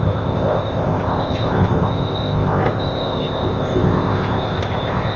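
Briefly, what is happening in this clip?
Insects trilling steadily at one high pitch, over a steady low outdoor rumble.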